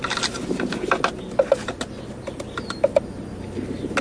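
Garden hoe scraping and knocking through a peat and perlite potting mix in a plastic wheelbarrow: irregular short scrapes and clicks.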